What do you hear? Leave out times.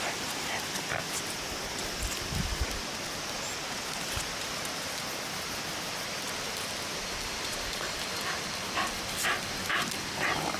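Shiba Inu dogs jostling close by while being petted.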